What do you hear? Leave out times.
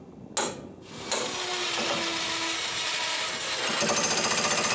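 Electric demolition hammer driving a long steel pin down through a wood float stringer into the log below.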